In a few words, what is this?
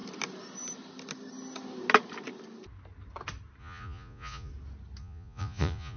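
electric screwdriver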